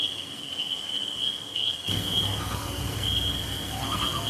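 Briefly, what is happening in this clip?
A chorus of calling frogs making a steady, high, fluttering trill.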